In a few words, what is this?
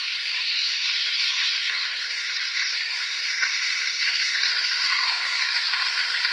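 frying food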